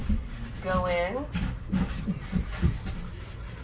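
Fountain pen nib scratching short, quick marks on painted paper, a few faint irregular scratches and taps.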